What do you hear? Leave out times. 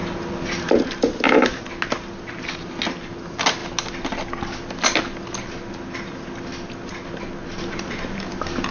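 Light, irregular metallic clicks and clinks of a stainless steel watch case and bracelet being handled.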